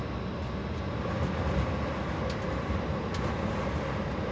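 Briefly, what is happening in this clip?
Steady engine and tyre noise of a coach at motorway speed, heard from inside the passenger cabin, with light clicks now and then.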